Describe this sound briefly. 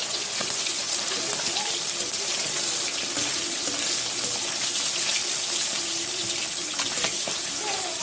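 Pieces of katla fish frying in hot oil in a kadai: a steady sizzle that slowly grows quieter.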